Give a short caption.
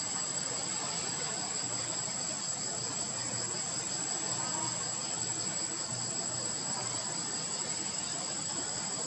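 Insect chorus: a steady shrill tone over a fast, pulsing high trill.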